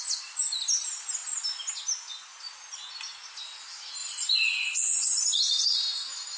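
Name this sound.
bird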